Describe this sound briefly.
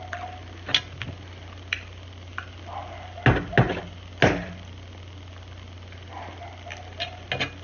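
Snow crab leg shells being cracked and snapped apart by hand: a series of sharp cracks.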